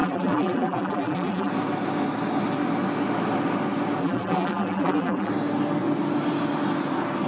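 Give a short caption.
Diesel engines of a curb slipform machine and a ready-mix concrete truck running steadily at work, a loud, unbroken drone.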